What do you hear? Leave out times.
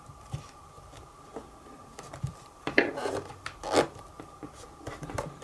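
Speaker grille cover being pressed onto a Logitech Squeezebox Boom internet radio: scattered light clicks and scrapes of the cover seating.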